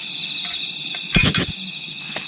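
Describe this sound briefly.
Insects chirping steadily.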